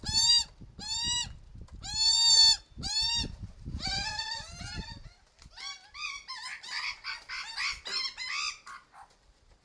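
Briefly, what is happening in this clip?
Australian magpie fledglings giving loud, repeated begging calls: nasal, bleating squawks that rise and fall in pitch, often several in quick succession.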